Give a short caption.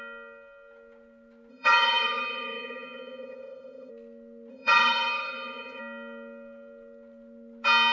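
Small church bell tolling slowly.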